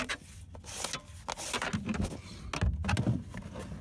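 Handling noise close to the microphone: irregular rustling with scattered clicks and knocks, the loudest about three seconds in.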